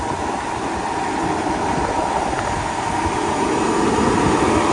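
John Deere 7230 tractor's diesel engine running while pulling a vacuum planter, growing steadily louder as the tractor sets off to plant.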